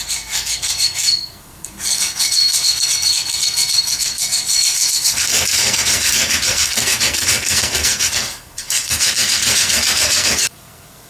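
Steel axe blade rubbed back and forth on a sharpening stone in quick, even strokes, in three spells with short pauses, with a thin high ring over the strokes in the first half; the strokes stop abruptly near the end.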